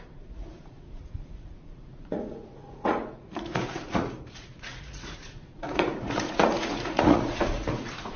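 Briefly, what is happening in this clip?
Plastic jars, lids and blade units of a bullet mixer grinder being handled and set down on a table, with a cardboard box moved.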